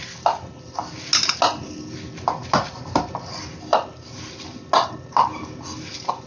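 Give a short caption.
Hand mixing a chicken paste in a bowl.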